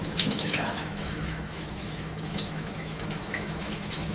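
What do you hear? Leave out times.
Water from a handheld shower sprayer running over a cat's fur in a bathtub, a steady hiss with irregular spattering and splashing.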